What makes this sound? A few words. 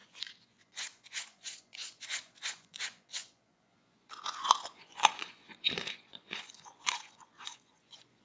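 french fries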